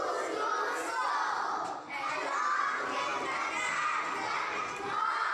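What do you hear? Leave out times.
A group of young children shouting and cheering together, many voices overlapping in a loud, continuous clamour with a few brief dips.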